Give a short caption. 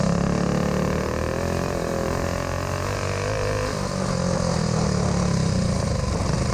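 Racing kart's engine heard onboard from the driver's seat at race pace.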